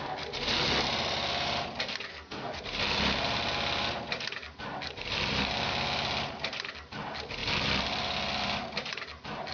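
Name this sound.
sewing machine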